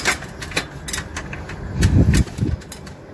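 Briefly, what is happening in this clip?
A string of irregular light clicks and knocks.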